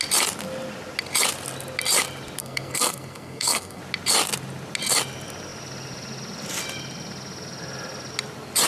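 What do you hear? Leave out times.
Ferro rod scraped again and again with a striker to throw sparks onto charred wood.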